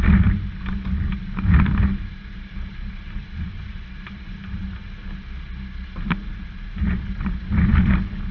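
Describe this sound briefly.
Volvo XC60 SUV crawling over a loose rocky 4x4 trail, heard from a bumper-mounted camera: a steady low rumble with wind on the microphone, broken by about six loud knocks and jolts as the wheels drop over rocks.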